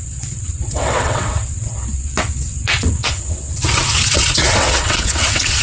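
A hand in a plastic glove mixing marinated fish pieces in a stainless-steel bowl: wet squelching and glove rustling with small clicks, getting busier from about three and a half seconds in, after a few sharp clicks just before. A steady high-pitched tone runs underneath.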